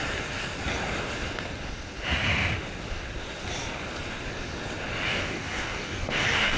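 Ocean swell sloshing and washing around a camera held at the water's surface, with two louder rushes of whitewater about two and six seconds in, and a few sharp taps of water against the housing.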